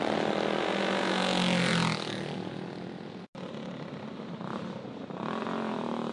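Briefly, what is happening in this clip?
Small mini bike engines revving and riding past, their pitch rising and falling through several passes. The sound is broken into separate stretches by a few abrupt cuts.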